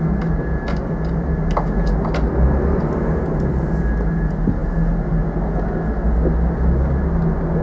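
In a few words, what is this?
machine hum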